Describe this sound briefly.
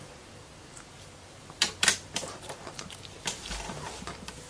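Pekingese puppy licking and smacking its lips after eating a lickable Churu treat, with scattered small wet mouth clicks and soft rustles of a hand stroking its fur.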